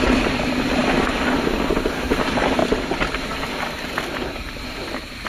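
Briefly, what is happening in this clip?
Electric mountain bike riding over a leaf-covered dirt trail: tyres rolling and crackling over leaves.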